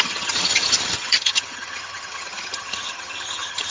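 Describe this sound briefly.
A coloring tool rubbing and scratching over paper, with scattered sharp clicks and taps.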